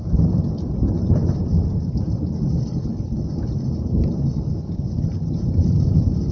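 Rolling thunder during a heavy downpour: a long low rumble that swells and eases several times over the steady hiss of rain falling on the street.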